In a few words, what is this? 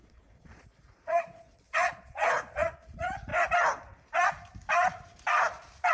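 dog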